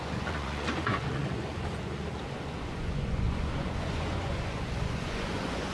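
Wind and breaking sea rushing around a sailboat under way in rough water, with wind buffeting the microphone and a steady low hum underneath. A couple of brief knocks sound about half a second in.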